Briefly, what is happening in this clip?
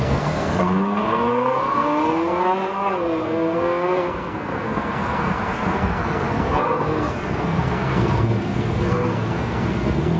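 Several Ferrari sports cars accelerate away one after another, their engines revving up through the gears. The pitch climbs and drops back at each shift, over and over.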